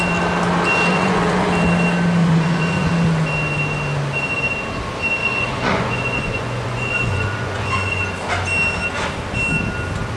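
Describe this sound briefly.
Heavy container-handling forklift's diesel engine running while it moves a container.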